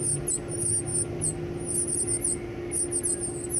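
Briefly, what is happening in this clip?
Northern cardinal nestlings begging for food.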